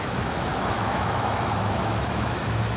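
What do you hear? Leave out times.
A distant jet flying high overhead gives a steady low rumble.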